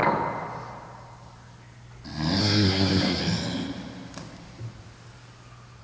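A man's forceful breaths out in time with his dumbbell punching reps: a sharp one just after the start and a louder, longer, voiced one about two seconds later, over a steady low hum.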